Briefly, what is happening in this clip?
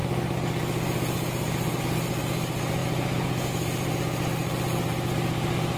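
Band sawmill running steadily as its blade saws along a log: a constant low machine drone that holds unchanged throughout.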